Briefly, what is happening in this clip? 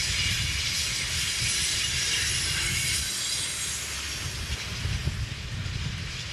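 Freight train of steel tank cars rolling slowly past, its wheels clicking over the rail joints, with a faint high wheel squeal at times.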